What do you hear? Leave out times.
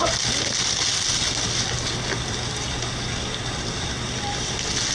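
Goats browsing and moving through dry brush and leaf litter: irregular bursts of rustling and crackling from twigs, leaves and undergrowth, with a few sharp snaps.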